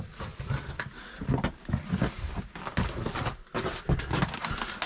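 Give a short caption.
A person crawling through a tight rock passage: irregular scrapes and knocks of gloved hands, knees and gear against the rock, with clothing rustling between them.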